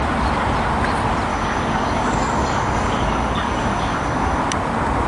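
A distant train approaching along the line, heard as a steady rumble, with one sharp click about four and a half seconds in.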